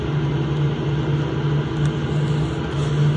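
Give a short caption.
Steady low hum with a constant hiss from a running household machine.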